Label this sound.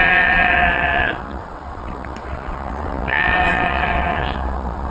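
sheep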